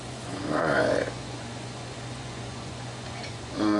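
A man's wordless vocal murmur about a second in, then a short hummed 'mm' near the end, over a steady low electrical hum.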